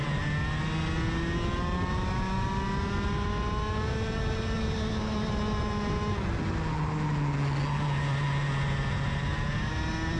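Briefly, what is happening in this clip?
IAME KA100 100cc two-stroke kart engine at full throttle, heard onboard over wind rush.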